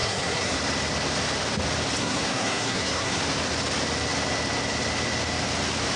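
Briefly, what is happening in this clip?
Steady wash of sea waves on a rocky shore, an even hiss with no pauses.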